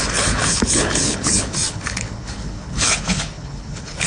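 Paintbrush spreading thick tung oil over an oak-veneered MDF board: faint, soft brushing strokes that thin out about halfway through.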